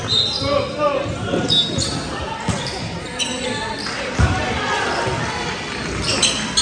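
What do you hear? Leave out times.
A basketball bouncing on a hardwood gym floor during a game, with scattered voices of players and spectators echoing in the gym.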